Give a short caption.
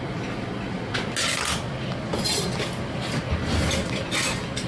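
Metal kitchen utensils clattering and clinking.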